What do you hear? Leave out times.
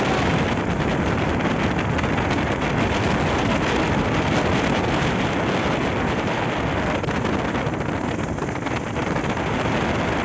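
Steady rushing wind noise on the microphone of a moving vehicle, with a motor running underneath.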